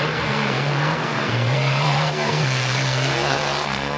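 Hillclimb motorcycle engine revving hard as the bike climbs a steep dirt hill. The pitch surges up and down with the throttle and drops off near the end as the bike reaches the top.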